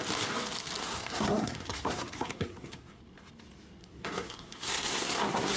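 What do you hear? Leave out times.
Clear plastic packaging crinkling and rustling as it is handled and pulled open.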